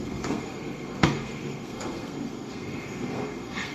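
Handling noise as a stiffened ceramic fiber blanket panel is pressed into a sheet-steel forge box: one sharp knock about a second in, a few lighter taps, and a soft scrape near the end as the box is tipped.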